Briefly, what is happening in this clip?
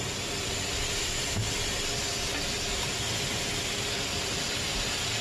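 Shrimp sizzling on a hot ridged grill pan.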